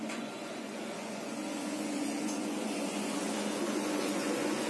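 A steady mechanical drone from a running motor or engine, slowly growing louder, with a couple of light metal clinks near the start.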